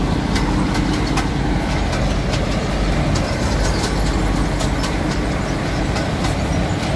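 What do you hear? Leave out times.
Heavy diesel engines of a dump semi-trailer and a Unimog with a shoulder spreader running steadily at low speed as they lay gravel along the road edge, a constant low rumble with faint scattered clicks.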